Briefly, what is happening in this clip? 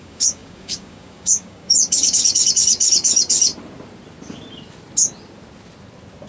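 Male olive-backed sunbird calling.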